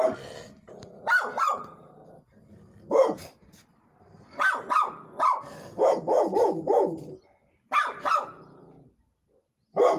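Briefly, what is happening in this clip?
A dog barking repeatedly, in single barks and short runs.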